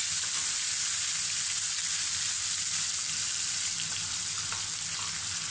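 Tomato and onion paste sizzling in hot oil in a kadhai, a steady hiss that slowly dies down as the paste cools the oil, with a few faint clicks in the second half.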